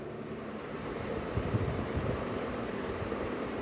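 Steady background noise, an even hiss, with a brief faint low rumble about one and a half seconds in.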